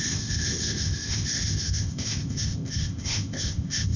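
Black marker rubbing back and forth on paper in quick, faint strokes, about four a second, filling in a solid band. A low steady hum sits underneath.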